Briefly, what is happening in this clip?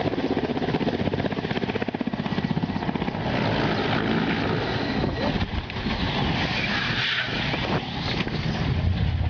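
A large helicopter's turbine engines and rotor running close by.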